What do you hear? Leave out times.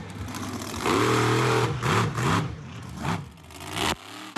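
Monster truck engines revving hard in repeated short bursts, the pitch rising and falling with each blip, with sudden breaks between bursts.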